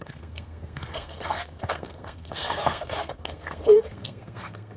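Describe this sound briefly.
Close-miked mukbang eating sounds: wet chewing, biting and smacking of saucy spicy braised chicken and rice, in many short clicks.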